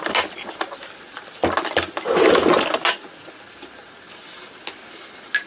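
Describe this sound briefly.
Metal clutch parts of a Minarelli AM6 moped engine clinking and clattering as they are handled and set down on a wooden bench: scattered sharp clinks.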